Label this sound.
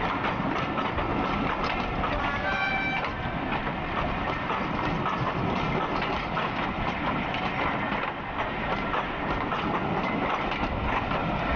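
train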